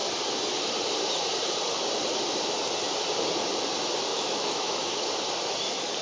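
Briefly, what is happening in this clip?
Wind blowing through tree branches, a steady rushing hiss.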